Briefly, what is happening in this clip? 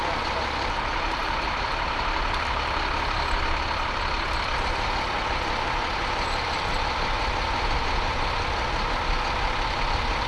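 Diesel engine of an M142 HIMARS launcher truck running steadily, with a low rumble.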